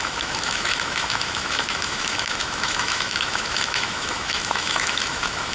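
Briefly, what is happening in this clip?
Underwater ambience picked up by a camera resting on the seabed: a faint steady hiss full of small scattered clicks and crackles.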